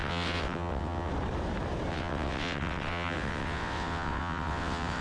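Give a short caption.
Steady road and wind noise from a car being driven, with wind rumbling on the microphone.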